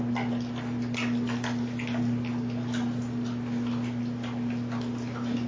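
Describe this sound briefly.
Ten-week-old bullmastiff puppy gnawing a frozen chicken wing, with scattered crunches and clicks of teeth on bone.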